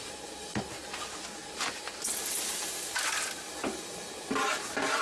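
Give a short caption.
Thin flatbread being made by hand on a domed iron griddle (saj).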